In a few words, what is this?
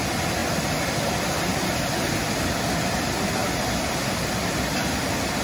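river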